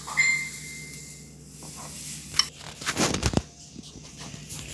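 A metal spoon knocking and scraping against bowls while yogurt is spooned out, with a few sharp clicks. One knock near the start leaves a short ringing tone from the steel bowl, and there is a brief rustle about three seconds in.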